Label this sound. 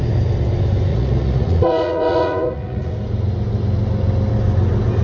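freight train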